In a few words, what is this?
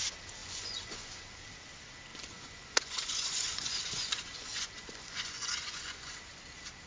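clicks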